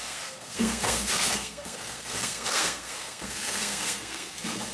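Thin protective bag rustling and crinkling as a guitar is slid out of it by hand, in several uneven surges, the loudest about a second in and again near the middle.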